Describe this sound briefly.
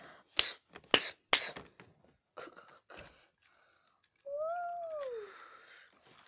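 Plastic toy trains clicking and knocking on plastic track as they are handled and one is pushed off.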